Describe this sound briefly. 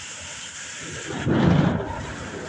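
Thunderstorm: steady rain hiss throughout.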